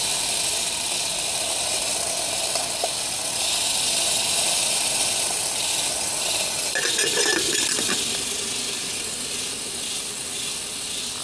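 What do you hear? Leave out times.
Aluminium camping kettle of water heating on a tuna-can stove, hissing steadily as it comes up to the boil for tea.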